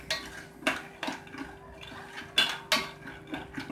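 Wooden spoon stirring raw peanuts in salted water in a stainless steel pot: irregular clicks and knocks of the spoon and nuts against the pot.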